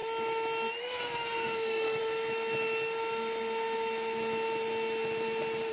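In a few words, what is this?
router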